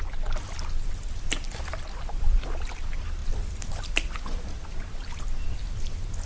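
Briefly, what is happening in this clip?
Canoe paddling on calm water: soft splashing and trickling from the paddle, with a few short clicks and knocks against the canoe, over a steady low rumble.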